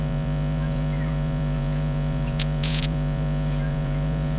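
Steady electrical mains hum, with a click and a short scrape of pliers on wire between two and a half and three seconds in.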